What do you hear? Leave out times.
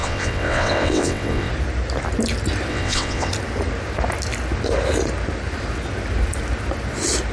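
Close-miked eating of meatball soup with noodles: wet chewing and mouth sounds.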